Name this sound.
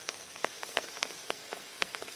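rain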